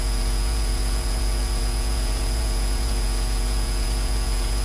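Steady low electrical hum, typical of mains hum picked up in the recording chain.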